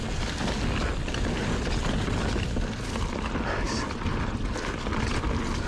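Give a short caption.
Mountain bike riding down rough singletrack: tyres rolling over dirt, rocks and leaves, with frequent clicks and rattles from the bike over bumps under a steady low rumble.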